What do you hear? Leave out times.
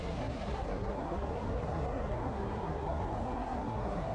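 Steady, loud road noise of a moving vehicle, a dense, unchanging rumble with no distinct events.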